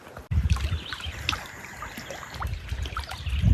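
Small waves lapping and splashing against shoreline rock, with wind buffeting the microphone in an irregular low rumble. It starts abruptly about half a second in, after near quiet, and grows louder toward the end.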